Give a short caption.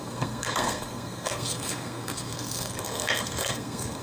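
Cardstock and paper being handled and pressed down on a craft mat.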